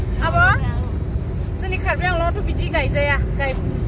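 Talking over the steady low rumble of a moving car, heard from inside the cabin.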